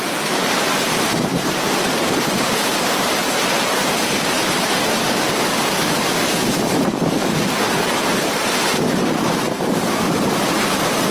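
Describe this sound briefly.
Strong typhoon wind gusting hard and buffeting the microphone, a loud rushing noise that swells and eases in gusts.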